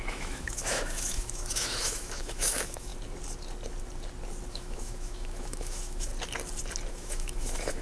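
Chewing and slurping of chow mein noodles, with wet mouth sounds and scattered soft clicks.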